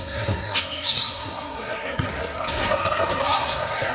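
Basketball-themed sound-design sting for the league's logo outro: a ball bouncing on a court and voices, with sharp strokes and a short rushing burst about three-quarters of the way in.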